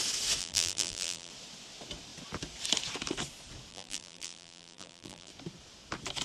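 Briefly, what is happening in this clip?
Cardboard toy box being handled and opened.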